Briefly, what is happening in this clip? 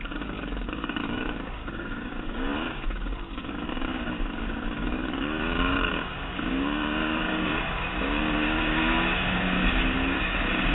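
Dirt bike engine heard from the rider's helmet camera, pulling up through the gears: the pitch climbs, drops at each shift and climbs again, over a steady rush of wind.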